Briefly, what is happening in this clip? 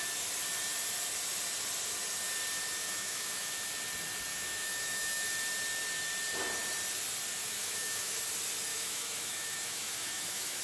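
Portable disinfectant fogger running, its blower motor giving a steady rushing hiss with a high whine over it.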